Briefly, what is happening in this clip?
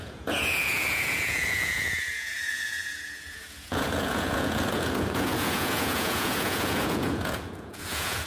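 Daytime fireworks and firecrackers going off.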